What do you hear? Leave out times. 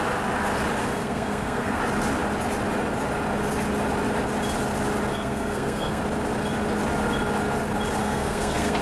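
Inside a Volvo B7TL double-decker bus under way: the rear-mounted six-cylinder diesel runs under a continuous roar of road noise and body rattle.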